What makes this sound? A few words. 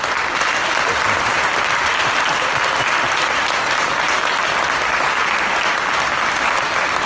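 applause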